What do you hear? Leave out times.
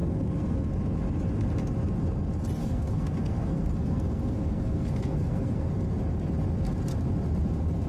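Airliner's jet engines at takeoff thrust during the takeoff roll, heard inside the cabin. A steady engine whine sits over a loud, even rumble of engine and rolling noise.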